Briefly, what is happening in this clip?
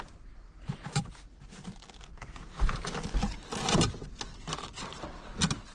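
Belongings being handled and packed: irregular knocks, clicks and light rustling, with a few sharper knocks spread through.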